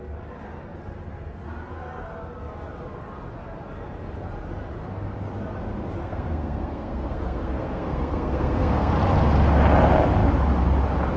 berlin, friedelstraße: vor bar - the city, the country & me: in front of a bar
the city, the country & me: september 10, 2011